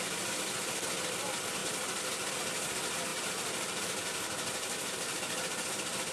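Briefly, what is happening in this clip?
Reeves 13HP steam traction engine running under steam: a steady, fast mechanical clatter from its engine and valve gear, mixed with a hiss of steam.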